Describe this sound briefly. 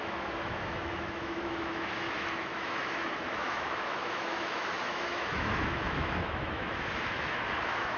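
Boeing 777F freighter's GE90 turbofans running at low taxi power, a steady whine over the rush of strong wind on the microphone.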